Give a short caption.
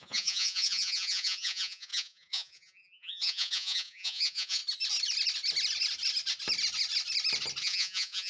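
Small birds chattering close by: long bouts of rapid, dense, high chirping broken by short pauses and single calls.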